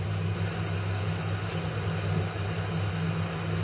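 Steady low machine hum with two constant low tones, like a motor or appliance running.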